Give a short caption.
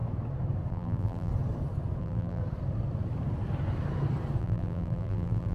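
Road traffic heard from a moving vehicle, with a steady low rumble of engines and road noise.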